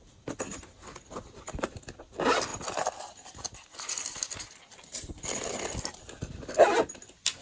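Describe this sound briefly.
Hands adding mix-ins to trays of glossy slime: a zipper pouch being unzipped and handled, and small beads dropped from a hand, in several short rustling, crinkling bursts.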